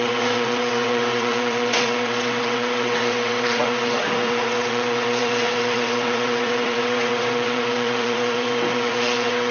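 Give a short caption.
Steady electric hum, with a few soft knocks and faint rubbing as hands and a sponge work the wall of a large clay jar.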